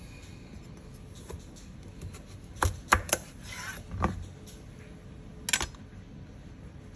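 Chef's knife cutting a delicata squash lengthwise on a plastic cutting board. There are a few sharp knocks and cracks about two and a half seconds in as the blade breaks through the hard rind, then a short crunching scrape, and one more knock about five and a half seconds in.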